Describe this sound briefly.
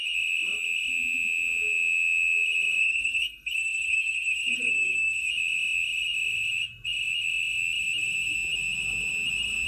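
LG front-load washing machine sending its Smart Diagnosis signal.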